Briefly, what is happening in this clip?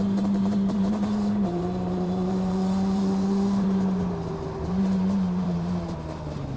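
Motorcycle engine pulling hard through the gears: the pitch climbs and drops back at each shift several times.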